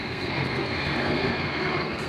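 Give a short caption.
Xian Y-20 transport jet's four turbofan engines in a low fly-by.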